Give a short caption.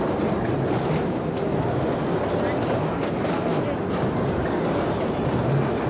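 Two small cars driving round the vertical wooden wall of a well of death: a loud, continuous rumble of their engines and of tyres rolling over the wooden planks.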